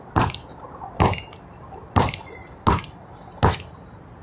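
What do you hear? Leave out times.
A basketball bouncing on an outdoor hard court.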